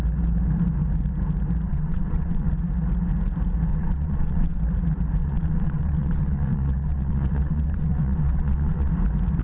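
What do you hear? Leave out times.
Steady low wind rumble buffeting a Garmin VIRB action camera's microphone on a road bike ridden at about 40 km/h.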